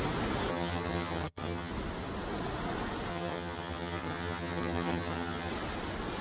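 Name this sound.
ocean waves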